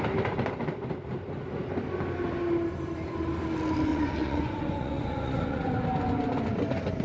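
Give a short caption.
Tobu 9000 series ten-car electric commuter train approaching and running close past, building to a loud rumble of wheels on rail. A whine from the train slides steadily down in pitch as the cars go by.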